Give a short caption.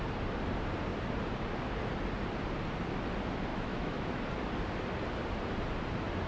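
Steady, unbroken rush of water pouring over Niagara Falls.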